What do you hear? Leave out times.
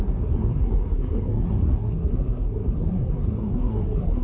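Cabin sound of a 2020 Subaru WRX STI's turbocharged flat-four with a Stage 3 tune and turbo-back exhaust, cruising steadily.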